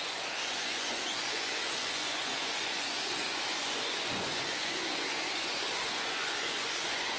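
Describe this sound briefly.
Several radio-controlled off-road trucks racing on a dirt track, their motors and tyres making a steady, even hiss-like whir with no clear engine note.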